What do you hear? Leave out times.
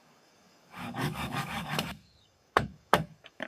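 Bamboo being chopped and knocked: groups of sharp wooden strikes in quick runs.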